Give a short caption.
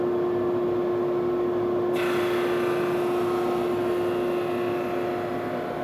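Powermatic 22-44 drum sander running with a steady hum.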